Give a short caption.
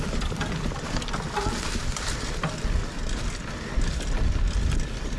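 Mountain bike riding over a dirt trail: steady tyre and ground rumble.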